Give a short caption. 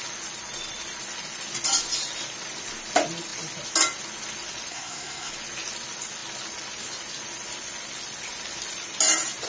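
A metal spoon clinking and scraping against a frying pan in several short bursts as vegetables are spooned onto rice, over the steady bubbling hiss of the rice simmering in water.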